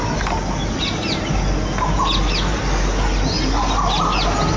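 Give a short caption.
Outdoor ambience with small birds chirping in short, scattered calls and bunches of quick notes, over a low rumble that comes and goes.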